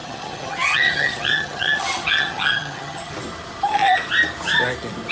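A cat giving short, high-pitched mewing cries, about three a second in two runs, while being held down against its will.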